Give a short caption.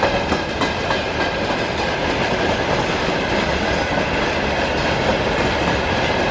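A VL10 electric locomotive hauling a long freight train passes.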